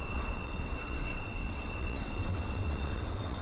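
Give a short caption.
Double-stack intermodal well cars of a KCS freight train rolling past on the rails.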